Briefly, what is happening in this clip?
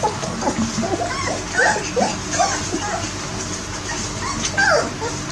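Litter of bearded collie puppies whimpering and squeaking, many short high cries overlapping and coming and going without pause.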